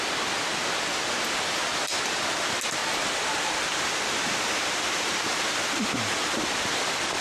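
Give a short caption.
Steady rush of a mountain creek flowing over rocks.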